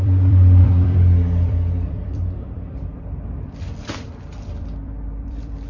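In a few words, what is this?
plastic bag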